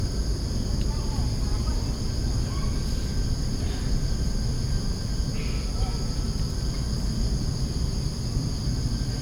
十八尖山, Hsinchu City - Early in the park
Early in the park, Insects sound, sound of the plane, Binaural recordings, Sony PCM D100+ Soundman OKM II